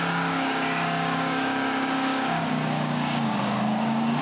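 Engine of a motorized drill-team race truck running at high revs and holding steady. It drops off about three seconds in, then climbs again near the end.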